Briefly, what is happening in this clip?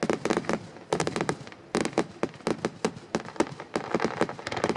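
Professional firework display: dense, rapid runs of sharp bangs and crackles from bursting shells and effects, coming in waves that ease off briefly a few times.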